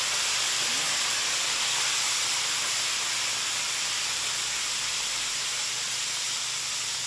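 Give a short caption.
Flour-coated mud crabs deep-frying in hot oil in a steel wok.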